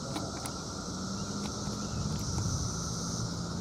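Outdoor trackside ambience: insects buzzing in slow swells over the low, steady hum of a distant diesel work train approaching.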